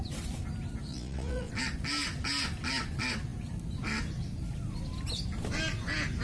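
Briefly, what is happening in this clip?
Domestic ducks quacking.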